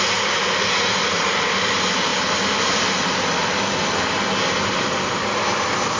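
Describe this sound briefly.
Airbus A319 airliner's twin jet engines running at taxi power as it taxis past: a steady jet whine over a rumble.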